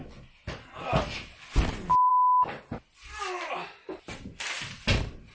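Knocks and thumps of a large, heavy plasterboard sheet being handled, with muttered words, and a steady half-second censor bleep a little over one and a half seconds in.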